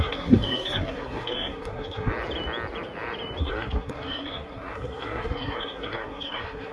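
A flock of flamingos calling in the distance: a continuous jumble of chatter, with a short high call repeating about once a second. A thump a little under half a second in is the loudest single sound.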